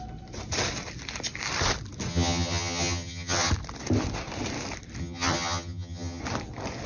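Tissue paper and plastic wrapping crinkling and rustling in irregular handfuls as items are lifted out of a cardboard box, with a few sharper, louder crackles in the middle.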